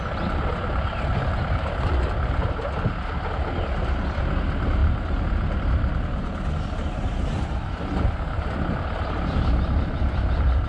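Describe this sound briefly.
Safari vehicle's engine running steadily as it drives, a constant low rumble.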